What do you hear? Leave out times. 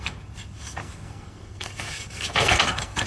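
Rustling and crinkling of a Starbucks paper takeaway bag being opened and unpacked, with quick clicks and taps of handling.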